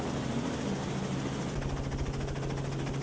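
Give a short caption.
Helicopter in flight, its engine and rotor running with a steady drone and a constant low hum.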